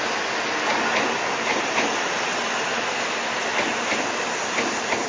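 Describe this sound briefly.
N700A Shinkansen train passing close by: a steady rushing rumble of wheels on rail, with a string of sharp clicks as the wheels cross rail joints.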